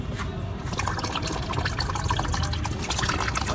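Coconut water pouring from an opened green coconut into a plastic cup, splashing and trickling. The pour starts about half a second in.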